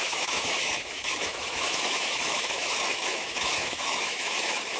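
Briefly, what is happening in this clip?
Skis sliding and scraping over snow through a series of turns: a steady hiss that swells and dips as each turn is carved.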